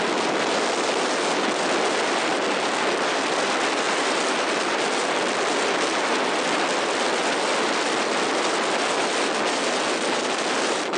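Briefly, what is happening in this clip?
Steady rushing wind and road noise from a quad bike riding along an asphalt road, with no distinct engine note.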